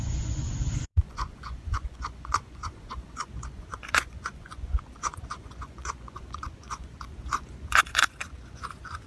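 A marmot chewing a piece of food held in its paws: a run of short, sharp crunching clicks, about four a second, beginning about a second in.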